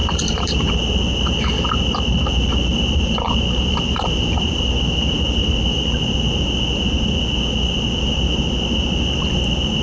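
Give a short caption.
Steady high chirring of crickets, with scattered clicks and crunches of an opossum and a raccoon eating dry food from dishes.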